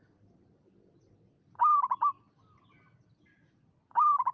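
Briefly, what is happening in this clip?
Zebra dove (perkutut) cooing.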